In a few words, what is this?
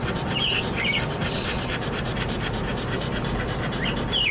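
bird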